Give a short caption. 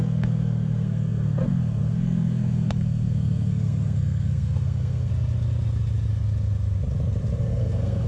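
Yamaha MT-03 motorcycle engine under way, recorded from the rider's position, rising in pitch under acceleration and dropping at gear changes several times over. Steady wind and road noise runs underneath.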